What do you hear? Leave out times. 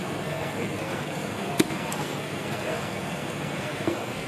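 A knife chopping fish on a wooden chopping block.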